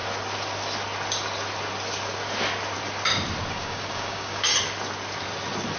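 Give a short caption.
Frying pan of turbot in sauce simmering over low heat with a steady, soft sizzle.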